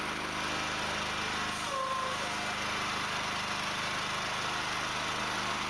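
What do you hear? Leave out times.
Diesel engine of a heavy-haul truck running steadily as it slowly tows a loaded Goldhofer multi-axle trailer.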